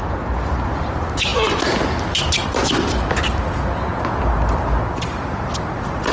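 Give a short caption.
Tennis ball being struck by rackets and bouncing on a hard court during a singles rally.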